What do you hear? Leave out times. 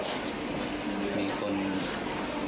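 A man's voice speaking in short, broken stretches over a steady background rumble.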